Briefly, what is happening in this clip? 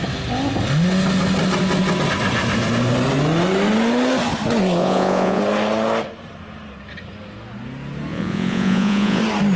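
Car engines being driven hard on a race track, pulling up through the gears: the engine note repeatedly climbs, drops at each shift and climbs again.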